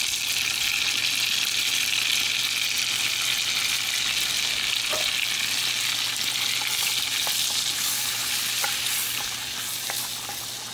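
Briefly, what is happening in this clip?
Butter melting in a skillet over a wood fire, a wooden spatula pushing it around.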